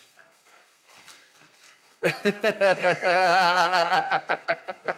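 Dogs play-fighting, with claws clicking and scuffling on a tile floor. About two seconds in, one dog starts a loud, wavering vocal noise whose pitch rises and falls for nearly three seconds.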